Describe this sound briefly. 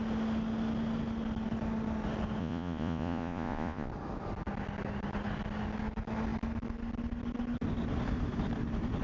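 Honda Hornet's inline-four engine heard from the rider's seat with wind rush.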